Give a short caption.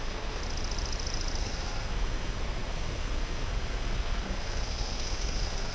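Steady hiss and low rumble from a trail camera's microphone.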